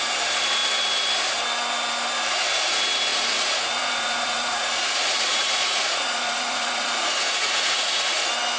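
Electric drill running continuously while boring holes into a wooden model boat hull. It is a steady motor hum and whine that swells and eases every couple of seconds as the bit bites into the wood.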